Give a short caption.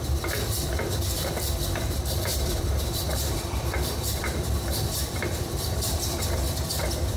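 Helical gears and roller bearings of an open two-stage gearbox clicking and rattling irregularly as the input shaft is turned by hand, over a steady low rumble.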